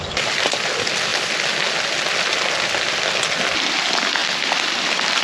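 Rain pattering on a tarp shelter: a steady hiss, full of sharp drip ticks, that starts abruptly about half a second in, with one louder tick just after.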